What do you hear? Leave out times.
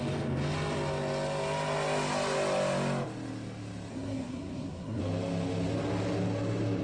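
Crate late model dirt race car V8s running hard qualifying laps, the engine note rising and falling as the cars accelerate down the straights and lift into the turns.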